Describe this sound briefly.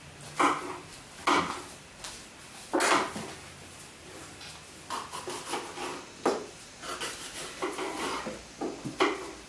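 Kitchen knives chopping bell peppers, the blades knocking against the wooden cutting surface in separate sharp knocks, with some rustling of handled pepper pieces.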